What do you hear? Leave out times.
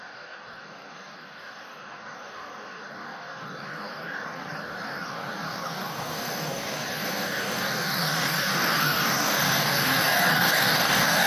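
Gas turbine of a 1968 Lotus Type 56 turbine Indy car whining as the car approaches, growing steadily louder.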